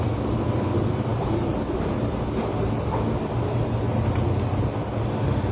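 Steady background noise with a constant low hum and no speech, the room's ambient noise during a pause in the narration.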